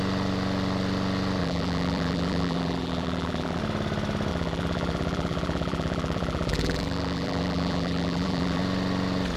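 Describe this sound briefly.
Honda four-stroke engine on a Hayter rotary lawnmower being started.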